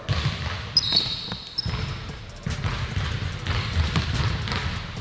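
Basketball being dribbled on an indoor gym's hardwood court, a run of low bounces, with a few brief high squeaks about half a second in.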